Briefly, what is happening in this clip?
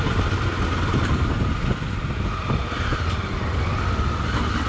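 Motorcycle engine running steadily while riding, with a thin high whine that comes and goes.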